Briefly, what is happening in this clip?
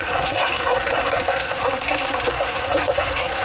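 Water running and swirling in a Blue Bowl gold concentrator, fed by a small submersible pump: a steady trickling, splashing flow with a faint steady hum.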